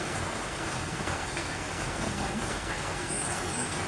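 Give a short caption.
Heavy rain falling steadily, an even, unbroken rush.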